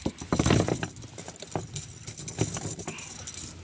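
Metal clip-chain fish stringer clinking and rattling as a trout is handled and hung on it, a quick irregular run of sharp metallic clicks and knocks.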